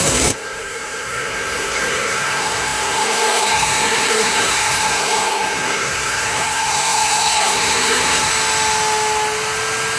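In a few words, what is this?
CNC router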